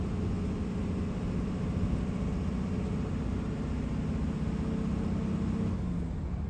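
KSRTC Minnal express bus engine running at road speed, a steady low drone mixed with road noise. The engine note shifts and briefly dips about six and a half seconds in.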